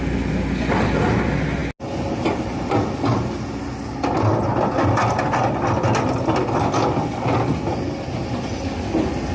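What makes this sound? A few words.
traffic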